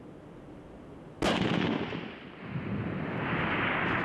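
A single shot from a 7mm WSM hunting rifle about one and a half seconds in: a sharp crack followed by a long rolling echo that fades, then swells again over the next two seconds.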